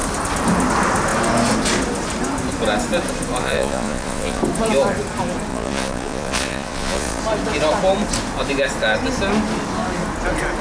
bratislava, market at zilinska street - market atmosphere IX
recorded with binaural microphones
Bratislava, Slovakia, October 2013